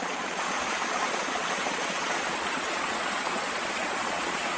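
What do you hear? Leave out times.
Mountain stream rushing over rocks, a steady wash of running water.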